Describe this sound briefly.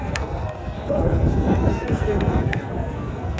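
Crowd of football spectators shouting and talking, with a few sharp knocks.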